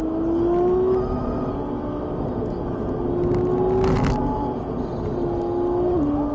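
Car engine heard from inside while driving: its note climbs slowly under acceleration and steps down near the end as it changes gear. A car passes the other way about three and a half seconds in, with a brief loud rush.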